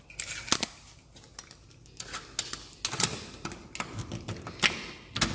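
A series of sharp clicks and rattles, sparse at first and denser from about halfway, from unlocking and opening a door fitted with a keypad deadbolt and knob.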